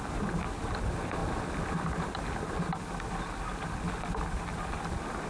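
Bicycles rolling over a dirt and grass path, a steady low rumble through a bike-mounted camera with scattered small clicks and rattles.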